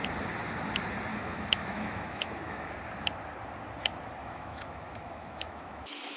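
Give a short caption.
Scissors snipping through dried moss, a sharp click with each cut: spaced snips first.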